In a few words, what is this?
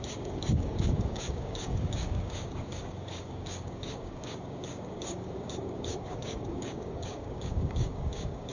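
foliage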